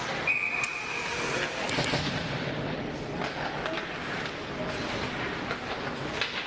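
Ice hockey game heard from the stands: skates scraping the ice and sticks and puck clacking in frequent sharp knocks over a steady din of the rink and spectators, with a short high held tone about half a second in.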